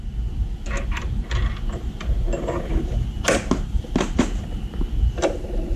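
Light metallic clicks and taps as a steel bolt is handled against the jaws of a bench vise and the vise's sliding handle bar is moved, about ten irregular clicks with the sharpest a little past halfway. A low steady hum runs underneath.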